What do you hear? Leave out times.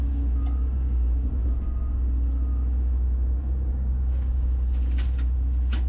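Hyundai 140 excavator's diesel engine running steadily under load, heard from inside the cab.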